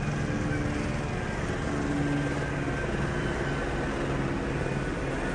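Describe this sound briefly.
A steady low engine drone over street noise, with a low hum that shifts slightly in pitch.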